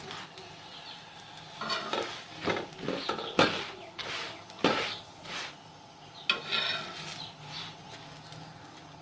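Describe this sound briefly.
Paratha frying in ghee on a tawa griddle, a low steady sizzle.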